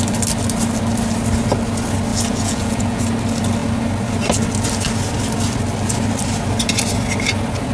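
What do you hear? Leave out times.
Scattered small clicks, ticks and light taps of hands handling small parts and wires of a portable speaker under repair, over a steady low hum.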